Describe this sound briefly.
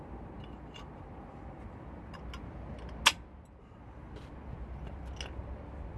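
Scattered light metallic clicks and taps as a car's front brake caliper and pads are handled and fitted over the disc by hand.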